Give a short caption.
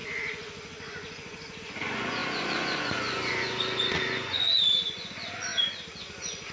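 Crows cawing and other birds calling over a steady background noise, with a few sharper, louder sounds.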